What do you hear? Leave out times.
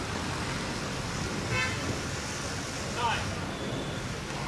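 Road traffic.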